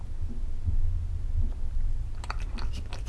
Mont-Saint-Guibert, Belgique - Cats eating
My two cats, eating, early in the morning. This could perhaps be considered as an horror film ;-)
Mont-Saint-Guibert, Belgium